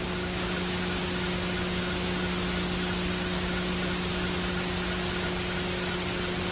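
Steady electrical hum with a second, higher hum tone over an even hiss, unchanging throughout; no game or crowd sound stands out.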